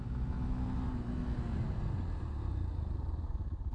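Yamaha FZS V3 motorcycle's 149 cc single-cylinder engine running on the move, its note dropping about halfway through as the bike slows, with wind noise on the microphone.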